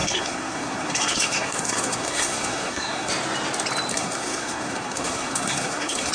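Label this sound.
budgerigar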